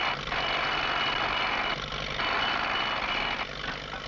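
A railway track maintenance machine working the ties, a harsh mechanical clatter that comes in blocks of about a second and a half with short breaks between them.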